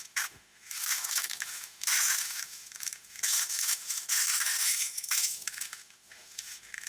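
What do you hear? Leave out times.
Thin sheet ice over a puddle cracking and crunching under rubber boots, in irregular bursts of crisp, high crackling as the ice shatters into shards.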